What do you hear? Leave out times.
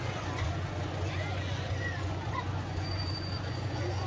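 Farmall tractor engine running steadily at low speed as it tows a parade float, with people's voices and calls over it.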